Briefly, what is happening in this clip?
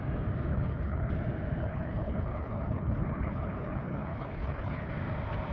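Airbus A350-1000's Rolls-Royce Trent XWB turbofans running at taxi power as the airliner rolls slowly and turns: a steady jet whine over a low rumble, its pitch drifting gently as the aircraft swings round.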